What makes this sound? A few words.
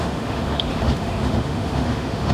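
water splashing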